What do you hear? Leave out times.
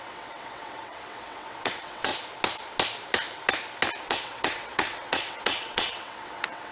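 Hammer blows on a hot railroad spike laid on a chain-wrapped section of rail used as an anvil.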